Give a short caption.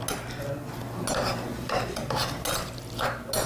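Eating utensils clinking and scraping against bowls and dishes during a meal.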